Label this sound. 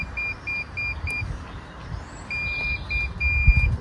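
beeping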